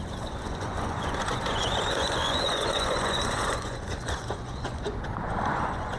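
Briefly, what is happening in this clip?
Small brushed electric motor of a 1/18-scale RC short course truck whining as it drives over big gravel, with tyres crunching and scattering small stones.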